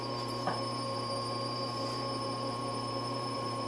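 Steady machine hum from a Supermax YCM-16VS CNC milling machine standing powered with the spindle in neutral, a low hum under a high, even whine, with one light click under a second in.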